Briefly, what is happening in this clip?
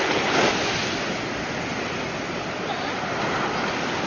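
Small waves breaking and washing up a sandy beach: a steady hiss of surf that swells with each breaking wave.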